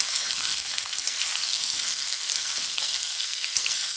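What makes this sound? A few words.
frying food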